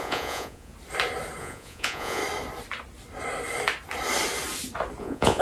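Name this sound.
breathing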